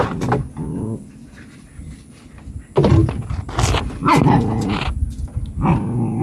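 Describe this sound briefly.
Goat kids' hooves knocking on a floor of wooden poles.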